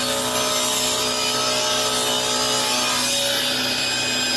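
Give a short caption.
Table saw running steadily.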